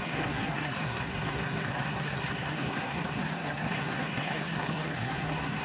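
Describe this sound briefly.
Borewell drilling rig running steadily at work: a loud, continuous machine drone with a fast, even rattle.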